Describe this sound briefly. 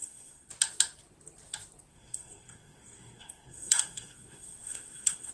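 Chopsticks clicking and tapping against a plate in scattered sharp taps, a few louder than the rest.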